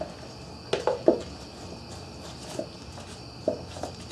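Plastic timing-belt cover knocking and clicking against a Subaru 2.5L boxer engine as it is pressed into place by hand: a quick cluster of three knocks about a second in, the loudest, then a few single taps.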